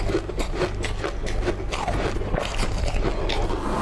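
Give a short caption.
Refrozen shaved ice crunching in dense, rapid crackles as mouthfuls are bitten and chewed close to the microphone, with handfuls scraped up from the packed ice. A steady low hum runs underneath.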